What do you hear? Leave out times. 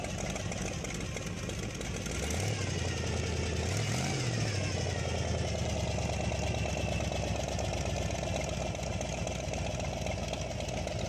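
The hot rod's V8 engine idling through open exhaust headers, loud and steady.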